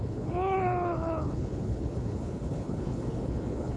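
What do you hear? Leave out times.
Steady rush of wind and surf on an open beach.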